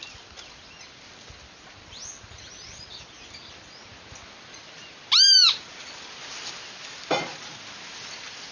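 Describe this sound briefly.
Wild songbirds calling.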